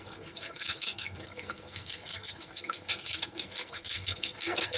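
Thick chicken curry simmering in a kadai, its bubbles popping in faint, irregular soft ticks and crackles that come thicker from about two seconds in.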